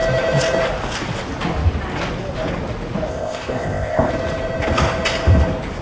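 Telephone ringing with a warbling two-tone ring: one ring ends about half a second in and a second, longer ring sounds near the end, with a few soft footstep thuds underneath.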